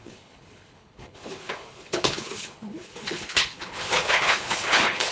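Rustling and crinkling from materials being handled by hand, faint at first and growing into a busy, clicky rustle about one and a half seconds in.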